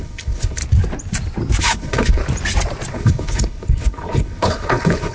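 Irregular knocks and thumps on a fishing boat's deck from people moving about and handling gear, the loudest about two seconds in.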